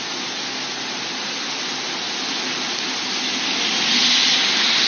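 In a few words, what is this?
rain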